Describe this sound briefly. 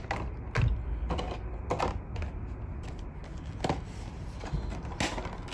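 Irregular light clicks and taps of the plastic blister packs on carded Hot Wheels die-cast cars being handled.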